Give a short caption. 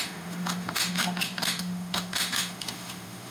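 Hand scraper working caked debris off the steel yoke ears of a front axle shaft: a run of short metal scrapes and clicks.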